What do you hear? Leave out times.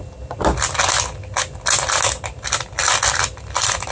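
MoFang Jiaoshi MF2S 2x2 speed cube turned rapidly during a speedsolve: quick bursts of plastic clicking and clacking from the layer turns.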